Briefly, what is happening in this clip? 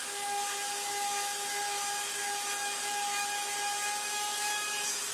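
Vacuum cleaner and the CNC router's spindle running while it drills holes in a sacrificial board.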